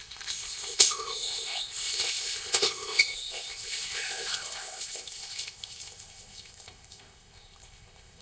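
Water pouring from a hand pump's spout and splashing through a plastic basket of cut katla fish being rinsed, with a few sharp clunks. The flow dies away about six seconds in.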